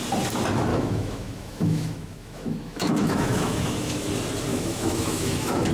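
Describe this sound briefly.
Doors of a Deve-Schindler hydraulic elevator being worked.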